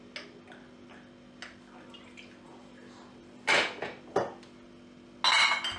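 Kitchenware clinking and knocking as a glass baking dish of oiled octopus pieces is handled. A few faint taps come first, then sharp knocks about three and a half seconds in and a louder clatter of several clinks near the end.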